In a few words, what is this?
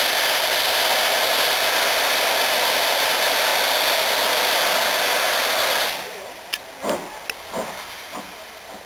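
steam locomotive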